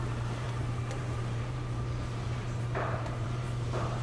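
Steady low machine hum under constant background noise, with two brief louder sounds about three and four seconds in.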